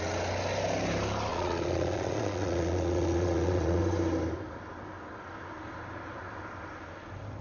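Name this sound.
truck engine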